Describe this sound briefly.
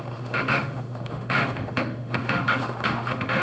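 Soft rubber RC crawler tire with a foam insert being squeezed and flexed by hand, making irregular rubbing and scuffing noises over a faint steady hum.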